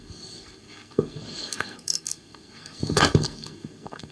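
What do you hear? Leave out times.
Small clicks and knocks of tiny metal and plastic motor parts and a screwdriver being handled and set down on a cutting mat.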